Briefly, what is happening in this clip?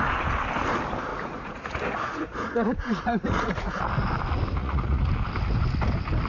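Wind rushing over the microphone with the rolling and clattering of a mountain bike riding down a bike-park trail at speed.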